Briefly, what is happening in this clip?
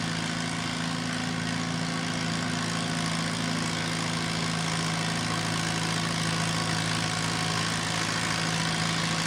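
Farmall tractor's engine running steadily at full throttle under heavy load, pulling a weight sled down the track.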